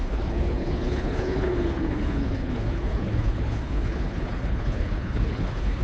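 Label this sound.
traffic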